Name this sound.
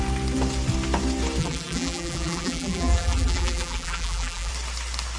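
frying pan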